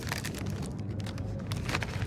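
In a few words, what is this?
wrapping paper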